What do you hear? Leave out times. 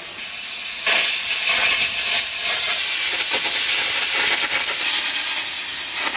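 Carbon air arc gouging a steel tooth adapter off an excavator bucket: the arc and compressed-air jet hiss loudly as molten metal is blown away.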